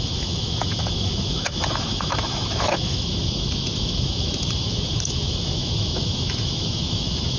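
A few sharp clicks and knocks of hands working on an air conditioner outdoor unit's bare fan motor and metal shroud, clustered about one and a half to two and a half seconds in and once more about four and a half seconds in. A steady high-pitched buzz and a low rumble run underneath.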